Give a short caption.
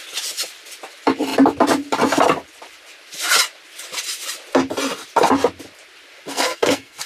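Wooden slats knocking, clattering and rubbing against a wooden closet frame as they are handled and set into place as shelves, with a dense run of rattling knocks early on and scattered single knocks after it.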